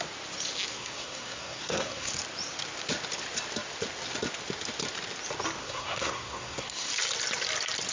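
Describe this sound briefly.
Ears of corn knocking and clinking against an aluminium cooking pot as they are set in.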